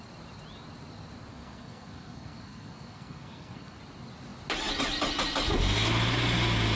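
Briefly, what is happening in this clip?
A faint steady high-pitched drone over quiet outdoor ambience.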